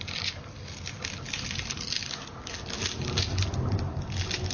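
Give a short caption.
Clear plastic protective film crinkling in irregular bursts as it is peeled off the LED light bar of a plastic grille.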